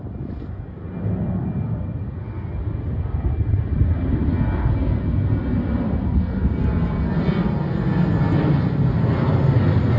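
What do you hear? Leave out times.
Twin-engine jet airliner passing low overhead with a deep, steady engine roar.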